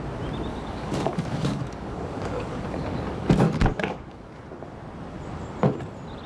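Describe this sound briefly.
Scattered knocks and clatters of things being handled in a wooden shed.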